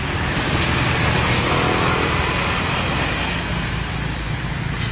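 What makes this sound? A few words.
road traffic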